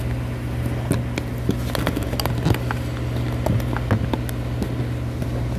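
Handling noise of a phone being picked up and repositioned by hand: scattered clicks and knocks over a steady low hum.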